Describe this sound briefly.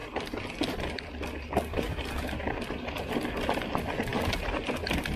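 Mountain bike clattering down a loose, rocky track: tyres crunching over stones, the bike's parts rattling continuously, with many sharp knocks.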